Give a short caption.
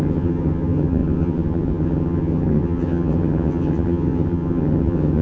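Car cabin noise while driving: a steady engine hum over low road rumble, heard from inside the car.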